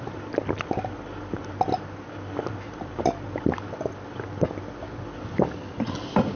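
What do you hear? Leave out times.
Close-miked mouth sounds of a woman sipping and swallowing water from a glass.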